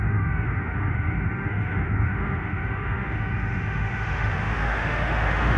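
Steady road and engine noise of a moving car heard from inside the cabin, a low, even rumble with tyre hiss.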